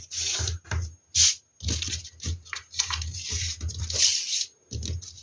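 Cardstock being folded along its edges and creased and slid by hand on a table: irregular bursts of paper rubbing and rustling.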